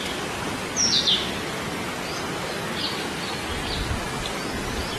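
Birds calling over a steady outdoor background hiss: one sharp, high call falling in pitch about a second in, then a few shorter, fainter chirps.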